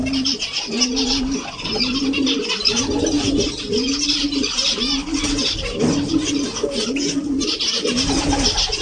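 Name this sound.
birds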